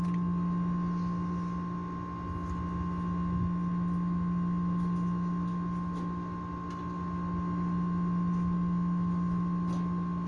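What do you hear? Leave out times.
Steady electrical hum of air-conditioning compressor machinery.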